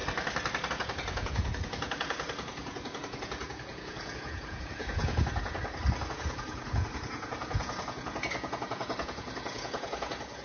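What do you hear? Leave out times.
Roadwork machinery running: a small engine-driven machine with a fast, steady rattle over the engine of a mini excavator.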